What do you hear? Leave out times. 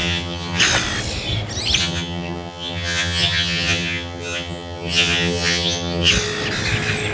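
Small songbirds chirping and calling, many short overlapping chirps, over a low steady hum.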